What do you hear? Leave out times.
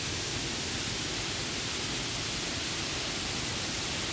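Steady, even rushing outdoor ambience with no distinct events.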